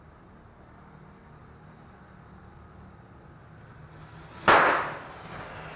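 A small firework rocket motor mounted on a homemade toy car ignites with a sudden loud bang near the end, then keeps hissing as it burns.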